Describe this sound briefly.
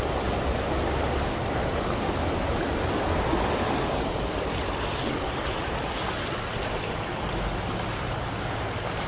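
Steady rush of a shallow mountain creek flowing over rocks.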